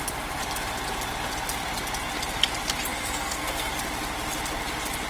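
Fire truck engine idling steadily: a low, even throb with a few faint clicks over it.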